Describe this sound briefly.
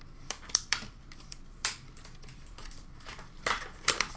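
Packaging of a hockey card box being opened by hand: wrapping crinkling and tearing, and cardboard rubbing and knocking as the outer box is cut and lifted off, in scattered bursts over a steady low hum.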